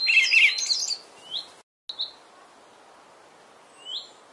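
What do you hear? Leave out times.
Common blackbird singing: three loud, long phrases of warbling and high squeaky twittering, with runs of short high chirps in the gaps between them.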